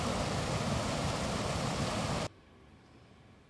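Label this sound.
stream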